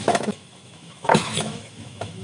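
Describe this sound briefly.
Eating sounds: forks and spoons clinking against bowls, with noodles being slurped.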